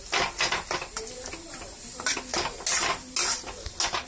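Steel spatula stirring thick potato masala in a metal kadai, clinking and scraping against the pan in a quick, irregular series of sharp clicks.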